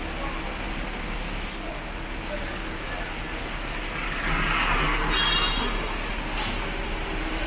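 City street traffic: the steady noise of cars going by, with one vehicle passing louder about halfway through and a brief high squeal as it goes.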